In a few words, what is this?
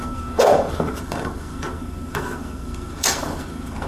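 hand pump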